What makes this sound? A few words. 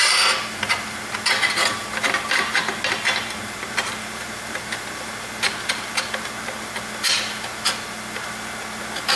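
tape peeling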